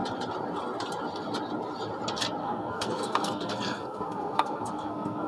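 Steady running noise of an ICE high-speed train heard from inside the passenger car, a constant rush with a low hum, dotted with irregular light clicks and ticks.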